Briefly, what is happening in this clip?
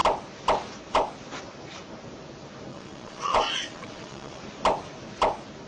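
A person lying down letting out short, sharp huffs as a cat walks across their body, about nine in all, over a steady hiss.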